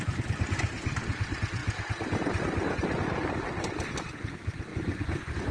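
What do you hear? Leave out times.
Vehicle engine running as it travels along a mountain road, heard from on board.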